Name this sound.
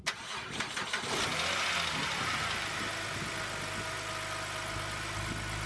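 car engine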